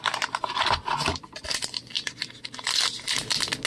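Foil wrapper of a trading-card pack crinkling as it is handled, a run of small crackles that gets busier about three seconds in.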